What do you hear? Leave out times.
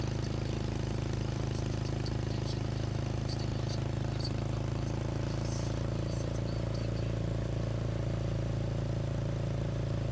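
Mini train's engine running steadily, heard from aboard as a constant low drone with no change in pace.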